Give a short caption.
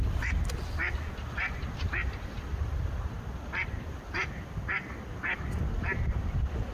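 Wind buffeting the microphone.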